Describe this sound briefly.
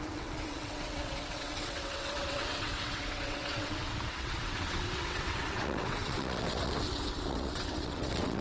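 Kaabo Wolf King GT electric scooter being ridden: wind buffets the microphone in a steady, heavy rush, under a steady whine from the hub motors that shifts slightly in pitch.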